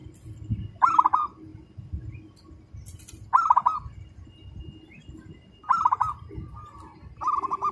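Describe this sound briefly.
Zebra dove (perkutut) cooing.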